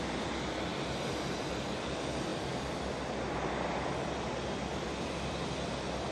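Steady rushing background noise of an airport apron, with no distinct engine tone or single event standing out.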